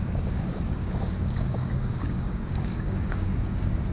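Steady low rumble of wind buffeting the microphone, with a few faint ticks scattered through it.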